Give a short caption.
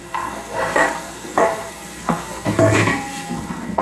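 A stainless steel bowl clinking and scraping against a metal cooking pan as peas are tipped into it.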